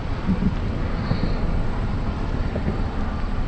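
Low rumble of wind on the microphone with faint handling noise, and one short click about a quarter of half a second in.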